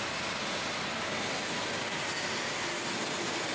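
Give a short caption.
Mushroom air-bubble washing machine running: a steady rushing noise from the air bubbling through its wash tank and its mesh-belt conveyor.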